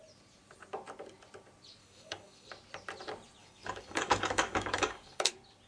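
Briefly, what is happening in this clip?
Metal hand tools working on a Suffolk Super Punch lawnmower's roller-chain drive: scattered sharp metal clicks and taps, and several bursts of rapid metallic clicking from the chain and a ratcheting spanner.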